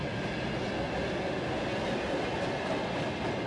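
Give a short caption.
Freight train of boxcars, tank cars and hopper wagons rolling past at speed: loud wheel clatter over the rail joints, with a steady high ring over the rumble.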